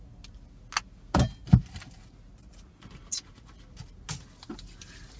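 A bunch of keys being handled, with scattered light clinks and a couple of louder knocks about one and a half seconds in.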